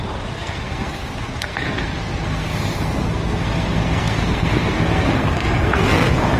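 An engine idling steadily with a low hum, slowly growing louder, with wind on the microphone.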